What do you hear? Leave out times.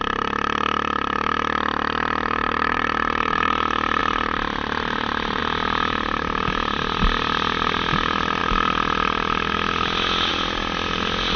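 Motocross bike engine running steadily at speed while riding on beach sand.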